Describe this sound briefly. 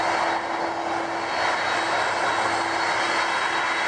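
Four turbofan engines of a Boeing 747-400 freighter running at taxi power: a steady jet whine and hum over a rushing noise.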